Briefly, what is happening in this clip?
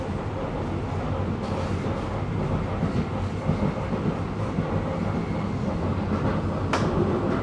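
Prague tram running along its line: a steady rumble of wheels on rails.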